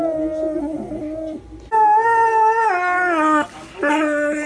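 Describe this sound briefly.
Borzoi howling and 'talking' in a series of long, drawn-out calls, each sliding down in pitch.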